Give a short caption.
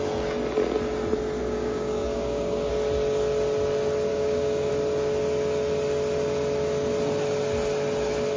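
Electric pressure washer running steadily: its motor and pump give a constant hum over the hiss of the water jet spraying a fibreglass boat hull.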